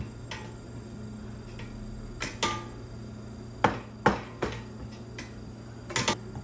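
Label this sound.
kitchen knocks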